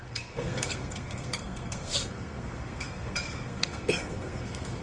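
Metal spoons clinking and scraping on plates of koshary, with sharp clinks every second or so over a steady low room hum.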